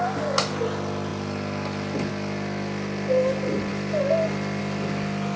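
De'Longhi Nescafé Dolce Gusto Genio S pod coffee machine's pump humming steadily while it forces hot water through a coffee capsule, with a sharp click less than half a second in.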